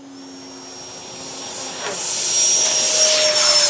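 Electric ducted fan of a Freewing T-33 RC jet running at high power with a steady high whine, growing louder through the takeoff run and climb-out, with a rushing whoosh swelling over the last couple of seconds as it passes close.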